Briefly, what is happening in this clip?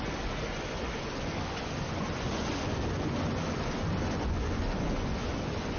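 Steady rain with a low rumble of thunder that swells and fades a few times.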